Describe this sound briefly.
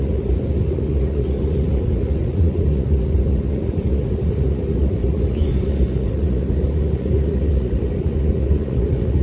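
Steady low machinery hum of running air-conditioning equipment, with a constant mid-low tone in it.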